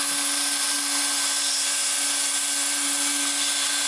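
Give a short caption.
Hand-held hot-air plastic welding gun running continuously while welding an HDPE liner patch: a steady blowing hiss over a constant motor hum.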